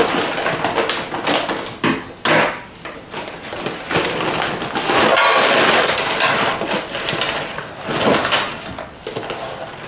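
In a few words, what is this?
plastic bag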